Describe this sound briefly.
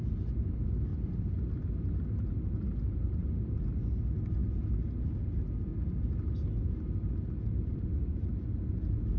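Steady low rumble of cabin noise inside a Boeing 737-800 airliner.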